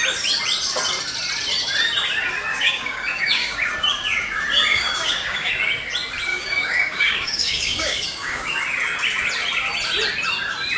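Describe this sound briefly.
Several white-rumped shamas (murai batu) singing at once in contest cages: a dense, unbroken mix of loud whistled phrases and fast chattering trills overlapping one another.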